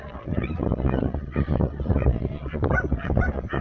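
A dog barking and yelping over and over in quick, short cries.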